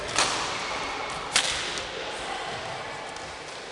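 Badminton racket striking a shuttlecock twice, sharp cracks about a second apart, the second the louder, over the murmur of a large hall.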